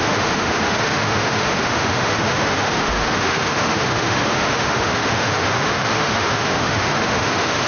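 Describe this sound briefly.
Steady hiss of rain.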